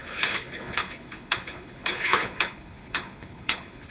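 Mechanical metronome ticking steadily, about two ticks a second.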